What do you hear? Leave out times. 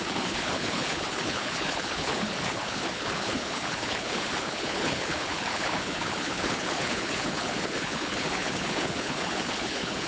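Steady, loud rush of water pouring over a weir edge into a churning, foaming pool, the channel swollen with snowmelt floodwater.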